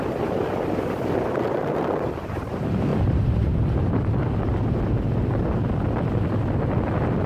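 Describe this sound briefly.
Motorcycle riding along at road speed: wind rushing over the microphone over the sound of the engine.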